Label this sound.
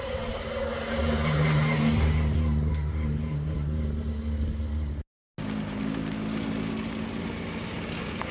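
race car engine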